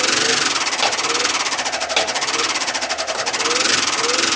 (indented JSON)
{
  "title": "Montreal: Apt., Terrasse St. Denis - Apt. 407 334, Terrasse St. Denis",
  "date": "2008-06-18 15:00:00",
  "description": "equipment used: Nagra Ares MII\nKitchen extractor fan",
  "latitude": "45.52",
  "longitude": "-73.57",
  "altitude": "35",
  "timezone": "America/Montreal"
}